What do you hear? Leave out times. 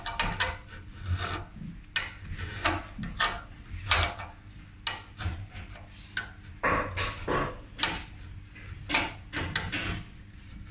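Flat side of a metal file rounding off the corner of a thin sheet-metal piece clamped in a bench vise.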